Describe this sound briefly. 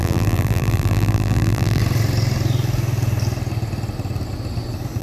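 Low rumble of an Airbus A330-243's Rolls-Royce Trent 700 jet engines at takeoff power, heard from far off and fading as the airliner climbs away.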